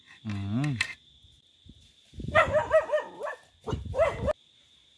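A dog barking several times in quick succession about two and a half seconds in, lasting about two seconds. Before that come a few light taps of a knife on a tin can and a brief murmur of a man's voice.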